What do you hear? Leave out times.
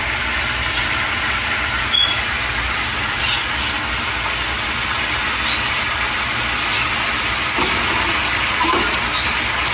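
Syrup sizzling in a hot skillet as it is ladled over broken fried buñuelos, a steady hiss.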